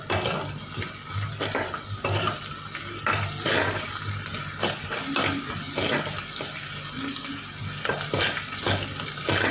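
Chopped onions and seeds frying in oil in a kadai with a steady sizzle, while a steel ladle stirs and scrapes against the pan in short, irregular clicks.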